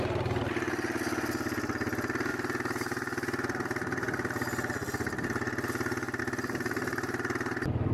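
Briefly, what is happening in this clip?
Honda ATV engine running steadily while driving across a field.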